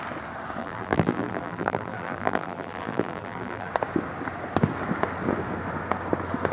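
Distant fireworks and firecrackers going off at irregular moments, sharp pops and bangs over a continuous background of far-off crackle and rumble, with the strongest bangs about a second in and near the five-second mark.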